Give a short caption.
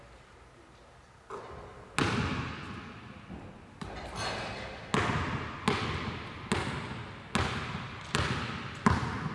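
Basketball bouncing on a hardwood gym floor: a few scattered bounces.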